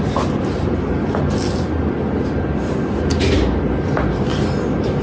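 Chef's knife trimming raw fish fillets on a plastic cutting board: a few soft taps and scrapes of the blade against the board, the clearest about three seconds in, over a steady low hum.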